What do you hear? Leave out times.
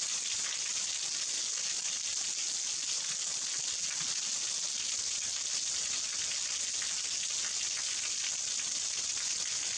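Rain falling steadily: an even hiss with a fine patter of individual drops through it.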